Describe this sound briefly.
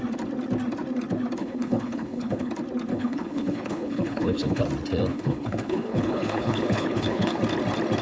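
Bernina electric sewing machine zigzag-stitching a paraglider line, its needle running fast and steadily.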